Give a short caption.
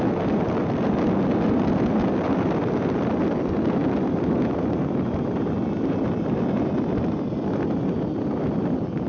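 Steady wind rush on the microphone while riding a Vespa PX scooter converted to a Suzuki Nex automatic engine, with the engine and tyre noise running underneath.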